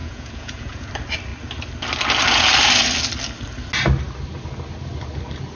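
Dry fusilli poured from a bowl into a pan of boiling water: a rattling rush that swells and fades over about a second and a half, midway through. A single sharp knock follows about a second later.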